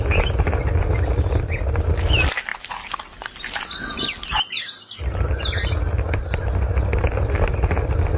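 Birds chirping in short calls over a steady low rumble. The rumble drops out for a couple of seconds a little past the middle, while the chirps carry on.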